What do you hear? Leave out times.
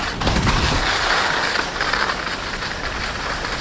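Wind rushing over the camera microphone while skis hiss and scrape over packed snow on a downhill run.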